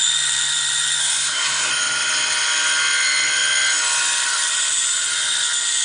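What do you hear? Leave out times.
Benchtop band saw running and cutting a thick oak board: a steady motor hum and blade whine with the rasp of the blade in the wood.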